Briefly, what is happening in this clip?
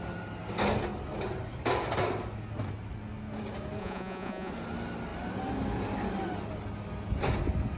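Peterbilt 320 side-loader garbage truck's compressed-natural-gas engine running, its revs and hydraulic whine rising and falling repeatedly as the automated arm lifts and dumps trash carts. Several sharp bangs come as the carts strike the arm and hopper.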